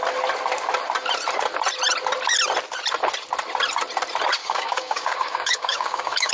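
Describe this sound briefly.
Small hard wheels of a pushed cart or rolling luggage rattling and squeaking over concrete paving, a fast run of clicks that goes on throughout.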